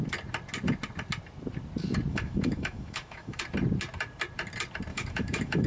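Small metal clicks and snaps, several a second and uneven, from the throttle linkage on a Tecumseh HS40's carburetor being worked back and forth by hand to free a sticking throttle plate after oiling it. Low rubbing thumps come between the clicks.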